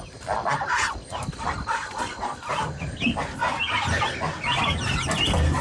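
Chickens clucking, a scatter of short calls.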